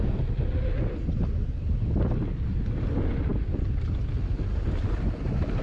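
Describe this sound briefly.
Wind buffeting a handlebar-mounted camera's microphone as a downhill mountain bike rides fast down a packed dirt trail, with tyre roar and the bike rattling and knocking over bumps.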